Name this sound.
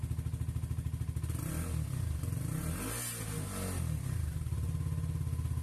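motorcycle exhaust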